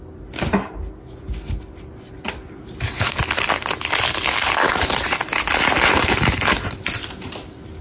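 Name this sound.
card pack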